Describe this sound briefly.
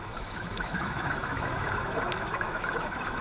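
Scuba diver's regulator breathing underwater.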